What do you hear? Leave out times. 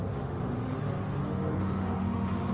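A field of SUPER GT race cars' engines running together, first as a deep, bass-heavy drone.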